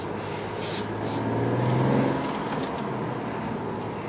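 Mercedes-Benz CLS engine heard from inside the cabin, swelling as the car accelerates gently through city traffic, loudest about two seconds in before easing back to a steady cruise.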